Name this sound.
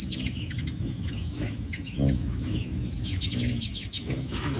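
hummingbird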